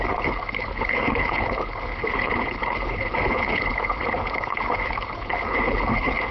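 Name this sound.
kayak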